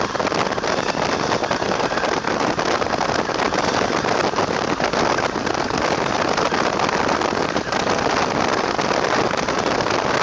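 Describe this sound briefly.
Steady rush of wind over a motorcycle-mounted camera at road speed, mixed with the bike's running and tyre noise.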